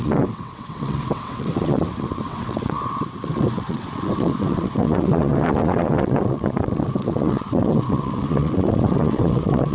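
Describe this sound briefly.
Gusty wind buffeting the phone's microphone, swelling and dropping in loud bursts, over rushing floodwater.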